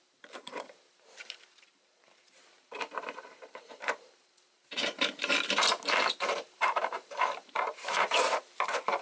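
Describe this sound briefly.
Small plastic toy figures and toy vehicles being handled and set down on a tabletop.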